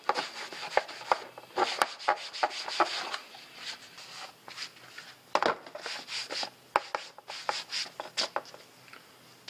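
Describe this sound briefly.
A cloth rag rubbed back and forth over a textured black plastic bumper end cap, wiping off excess plastic restorer.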